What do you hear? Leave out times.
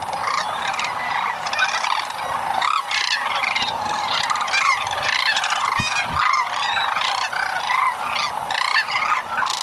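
A large flock of sandhill cranes calling, many calls overlapping without a break.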